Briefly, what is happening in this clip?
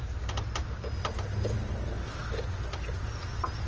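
Scattered light clicks and knocks of hands working a plastic-sheathed wiring harness and its clips back into place around the engine's timing cover.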